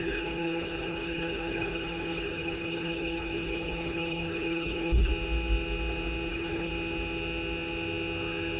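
A steady hum made of several fixed tones, with a few low thumps about five seconds in.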